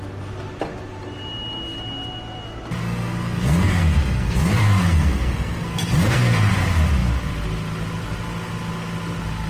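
Turbocharged Honda B18C5 engine of an Integra Type R starting about three seconds in, revved three times and then settling into a steady idle, now repaired after a knock traced to the crank pulley keyway. A click and a short steady high tone come before the start.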